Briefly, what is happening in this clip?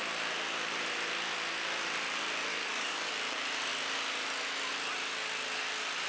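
Small garden tractor engine running steadily under load while dragging a stoneboat sled across a dirt floor.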